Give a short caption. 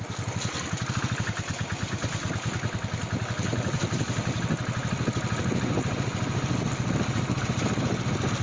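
Steady rushing of muddy floodwater pouring over a concrete dam spillway and churning down the river below.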